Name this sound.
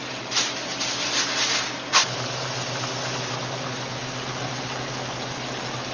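frying food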